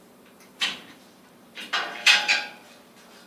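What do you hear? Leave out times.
A barred metal cell door being worked open: a few separate clanks and scrapes.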